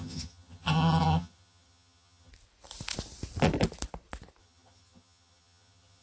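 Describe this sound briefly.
Handling noise from a phone being moved and set in place: rustling, clicks and bumps.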